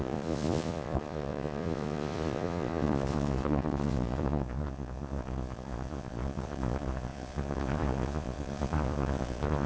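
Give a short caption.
Mercury outboard motor running at speed and driving the boat, with wind buffeting the microphone and water rushing past.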